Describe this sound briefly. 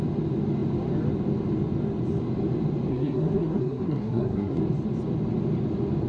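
Steady cabin roar inside a Boeing 777-300ER in flight, heard beside the wing: its GE90 turbofans and the air rushing past the fuselage make an even, deep noise that does not change.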